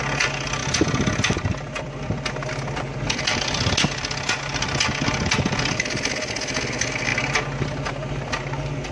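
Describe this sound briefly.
Willys CJ3B jeep's Hurricane F-head four-cylinder petrol engine idling, heard close to its exhaust tailpipe.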